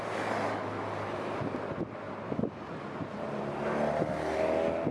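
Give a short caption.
Road traffic going by slowly: the boxer-twin engines of police BMW R1200RT motorcycles and a coach passing close.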